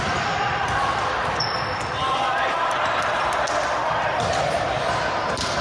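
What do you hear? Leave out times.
Indoor volleyball rally in a large gym hall, echoing: players calling and shouting, with sharp smacks of hands on the ball and short high squeaks of shoes on the hardwood floor.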